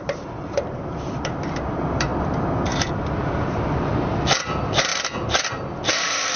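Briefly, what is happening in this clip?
Cordless ratchet undoing 13 mm bolts on a trailer axle's brake camshaft bracket, with sharp clicks of the socket and tool on the bolts.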